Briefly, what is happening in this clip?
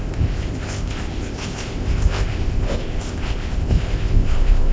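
Steady low rumble inside a Mugunghwa-ho passenger train carriage as the train runs along the track, with a few faint knocks.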